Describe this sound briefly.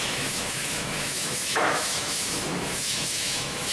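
Mop being scrubbed back and forth across a hard floor: a continuous run of short rubbing strokes.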